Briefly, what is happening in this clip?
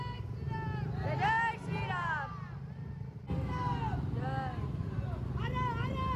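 Several motorcycle engines running steadily at low riding speed.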